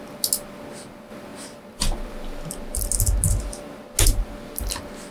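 Computer keyboard keystrokes and mouse clicks, scattered and uneven, with a quick run of keys about two and a half seconds in and a sharper click a second later.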